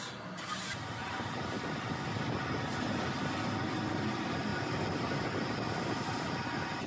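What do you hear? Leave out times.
Metal repair work on a steel truck wheel mounted on a lathe.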